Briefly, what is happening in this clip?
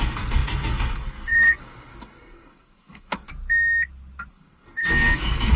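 A 1997 Subaru Impreza's flat-four engine being cranked in several short tries, each marked by a short high beep, with clicks between the tries.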